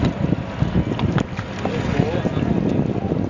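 Wind buffeting the microphone in a low, uneven rumble, over water and the knocks of two boats side by side.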